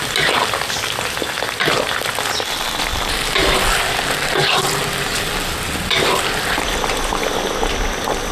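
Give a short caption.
Pork belly pieces sizzling in hot oil and caramelized sugar in a wok with scallion, ginger and garlic.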